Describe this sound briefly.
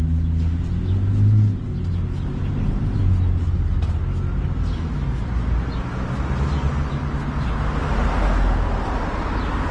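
Street traffic.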